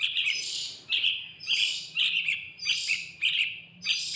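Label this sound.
bulbul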